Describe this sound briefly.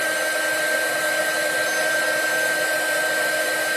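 Handheld craft heat tool blowing steadily, its fan running with a constant airy rush and a steady whine, used to dry ink on a paper tag.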